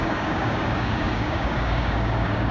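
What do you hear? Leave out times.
Steady airport background noise: a low rumble and hiss with a steady hum, from the distant jet engines of taxiing and landing airliners.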